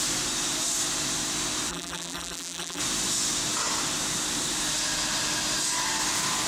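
Steady workshop background hum of machinery or ventilation, with a constant low tone running under it and a few faint, brief sounds about a second, three and a half and six seconds in, as a bolt is being torqued with a long-handled wrench.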